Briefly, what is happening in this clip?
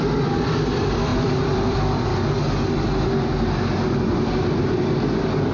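A pack of dirt-track B-modified race cars with V8 engines running at racing speed around the oval: a loud, steady, continuous engine roar.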